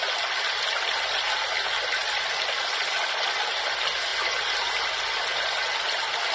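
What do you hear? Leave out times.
Waterfall: a steady, unbroken rush of falling and splashing water, bright and hissy with little deep rumble.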